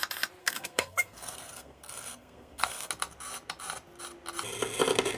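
Glass bottle turned by hand against the steel scoring wheel of a bottle-cutter jig, the wheel scratching a score line into the glass with irregular crackling clicks. About four and a half seconds in, a denser scraping and clatter as the bottle slides on the jig's rollers and is lifted out.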